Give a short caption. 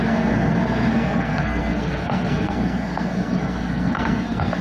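Scattered sharp clicks and taps of a screwdriver and plastic parts as screws are worked out of a steam-iron station's plastic housing, over steady background noise with a faint low hum.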